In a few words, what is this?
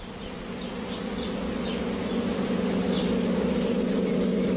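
birds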